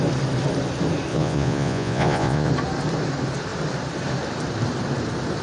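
Heavy rain pouring steadily onto a wet paved road, with a low rumble of thunder underneath and a single sharp tap about one and a half seconds in.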